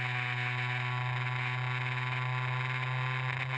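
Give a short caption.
Electric motor and propeller of a Multiplex FunCub RC plane, recorded from on board.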